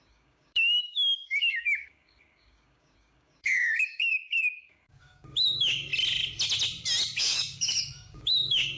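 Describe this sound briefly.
Orange-headed thrush (anis merah) singing loud, varied whistled phrases with short pauses between them.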